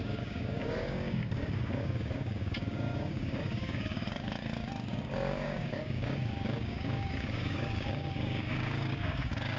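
Several motorcycle engines running together, revved up several times as the bikes pull away one after another.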